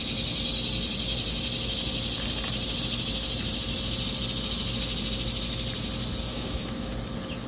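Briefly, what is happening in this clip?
A cicada singing.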